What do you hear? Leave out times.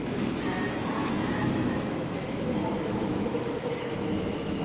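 Seoul Subway Line 5 electric train pulling into an underground station behind platform screen doors, its rumble building and growing louder.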